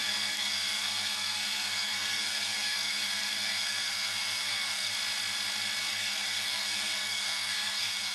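Milling machine spindle running a tiny carbide end mill at high speed, taking very light cuts back and forth along a 2 mm keyway in a 10 mm bar. It is a steady, high-pitched whine that fades out shortly before the end.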